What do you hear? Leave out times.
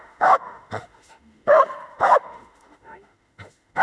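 Giant schnauzer barking.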